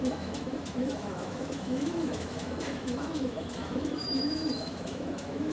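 A pigeon cooing over and over, a run of low, soft, rising-and-falling coos, with a few faint clicks.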